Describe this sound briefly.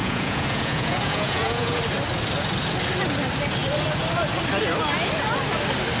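Busy road traffic noise: passing motorcycles, cars and trucks with a steady low rumble, mixed with voices from a crowd walking along the road.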